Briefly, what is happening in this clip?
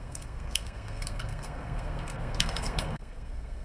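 Protective plastic film being peeled off a new bicycle brake lever.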